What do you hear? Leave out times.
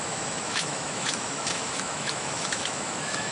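Steady high-pitched insect drone.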